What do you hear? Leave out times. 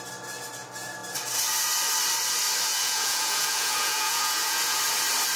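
Vertical band saw running, its blade cutting through a strip of 16-gauge sheet steel.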